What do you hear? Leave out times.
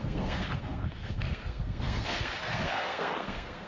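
Skis hissing and scraping through fresh snow, the hiss swelling and fading with each turn, over wind rumbling on the microphone.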